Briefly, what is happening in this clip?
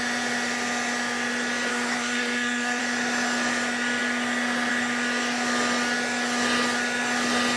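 Handheld heat gun running steadily, a constant motor hum under a rush of blown air, drying wet acrylic paint on paper.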